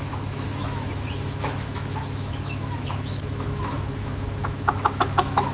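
Chickens clucking, with a quick run of clucks about four and a half seconds in and scattered faint chirps, over a steady low hum.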